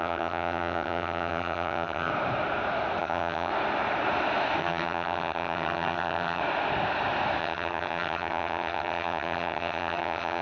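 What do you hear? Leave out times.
Airbus A380 taxiing with its four jet engines at low taxi power, a steady engine rush and whine.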